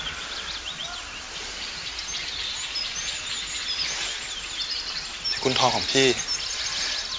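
Small birds chirping with many short, high calls scattered throughout, over a steady low background hum.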